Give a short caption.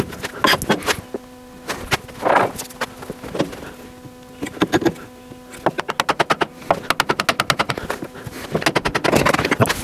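Wooden mallet striking a chisel wedged into the glue joint of a wooden toerail, to split the joint apart. Sharp knocks, some single and some in quick rattling runs.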